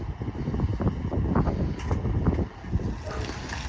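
Wind buffeting the phone's microphone: an irregular low rumble that comes in gusts, strongest in the middle.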